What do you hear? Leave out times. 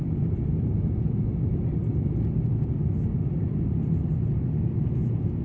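Steady cabin noise of a jet airliner in flight: an even, low rush of engines and airflow heard from a window seat.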